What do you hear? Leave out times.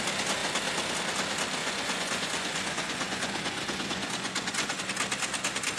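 The homemade helicopter's small engine running hard, with a rapid, even popping exhaust beat.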